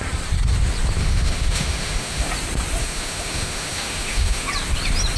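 Small birds chirping, many short high notes that fall in pitch, getting busier toward the end. Under them, gusts of wind rumble on the microphone.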